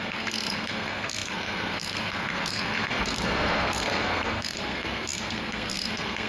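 Hand socket ratchet clicking in a series of short strokes, about one every half second, as it unscrews the already broken-loose damper rod of a motorcycle fork.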